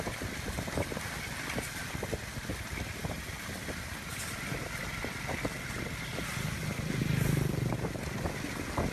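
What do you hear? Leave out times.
Off-road vehicle engine running while driving over a rough dirt road, with frequent knocks and rattles from the jolting ride.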